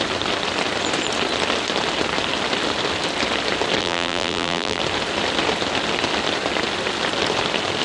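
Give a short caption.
Steady rain falling on a wet paved road and the vegetation around it, an even hiss with many close, sharp drop ticks scattered through it.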